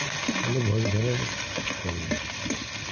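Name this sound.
frying onions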